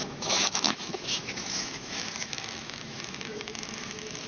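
Protective plastic film being peeled off a new smartphone's screen by its pull tab: a continuous crackling with many fine clicks as the film comes away from the glass.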